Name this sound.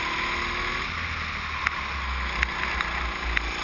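go-kart engine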